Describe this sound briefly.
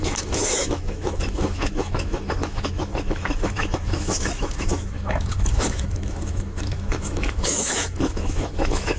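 Close-miked chewing and crunching of crispy battered Korean fried chicken, a steady run of fine crackles with several louder crunchy bites.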